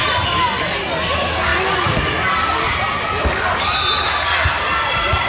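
Overlapping chatter of many players and spectators in a volleyball hall, with about five irregular low thuds of volleyballs bouncing on the court floor.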